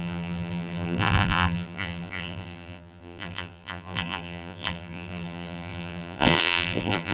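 A single sharp shot from a Sharp Innova bullpup air rifle a little over six seconds in, followed by about a second and a half of quieter scuffling noise.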